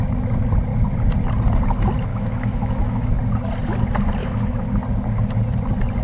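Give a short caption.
Choppy lake water lapping and splashing against the hull of a plastic fishing kayak, with wind on the microphone and a steady low hum underneath.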